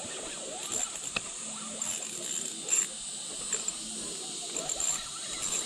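Steady high-pitched insect buzzing, pulsing in brightness, with faint irregular noise underneath.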